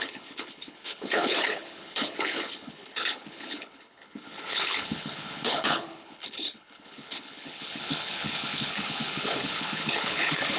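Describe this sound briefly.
A spoon stirring pre-cooked crabs through an onion-tomato masala in a metal pot: irregular knocks and scrapes of spoon and shells against the pot over a frying sizzle.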